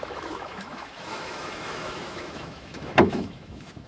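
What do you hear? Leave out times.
Water and wind noise from a boat at sea.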